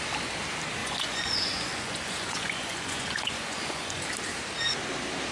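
Coconut-milk moringa curry simmering in a clay pot over a wood fire, with scattered small pops and clicks over a steady hiss. A few short bird chirps come in, one about one and a half seconds in and another near the end.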